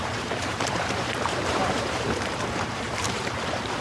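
Steady sea ambience: water washing, with wind noise and faint crackles.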